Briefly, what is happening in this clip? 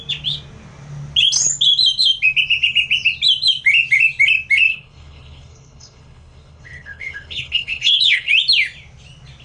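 Orange-headed thrush singing in long, fast runs of high chirping and warbling notes, broken by short pauses, over a steady low hum.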